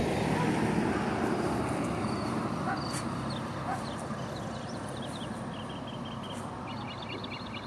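Birds calling in quick series of short chirps, growing busier in the last few seconds, over a steady rushing background noise.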